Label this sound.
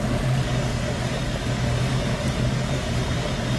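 air conditioner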